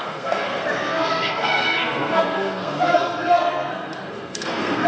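Spectators talking, their voices overlapping, with a sharp click about four and a half seconds in.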